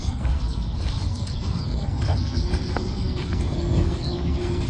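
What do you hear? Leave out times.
Footsteps on a park path with small birds chirping in repeated short trills, over a constant low outdoor rumble.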